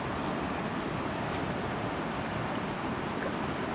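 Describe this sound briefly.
Steady sound of a shallow river running over a gravel riffle.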